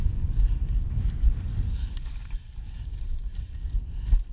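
Wind buffeting a moving action camera's microphone: an uneven low rumble, with two sharp clicks near the end.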